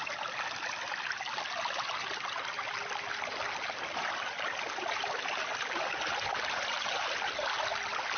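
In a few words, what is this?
stream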